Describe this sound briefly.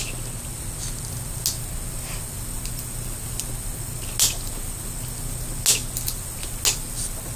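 About six sharp, separate plastic clicks, spaced unevenly, as fingernails pick and snap at a plastic surprise-egg capsule to pry it open.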